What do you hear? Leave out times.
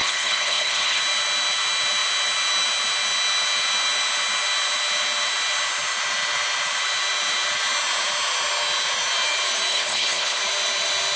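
Hydraulic power pump running steadily, driving a double-acting hydraulic cylinder as its ram retracts.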